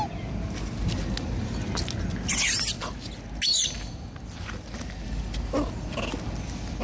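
Young long-tailed macaques calling: a short rising-and-falling coo just after the start, then two loud, harsh, shrill cries about a second apart near the middle.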